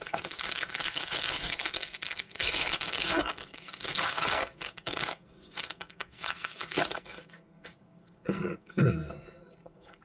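Foil trading-card pack being torn open and crinkled: a dense crackle of wrapper noise for several seconds, then sparser rustling as the cards are handled.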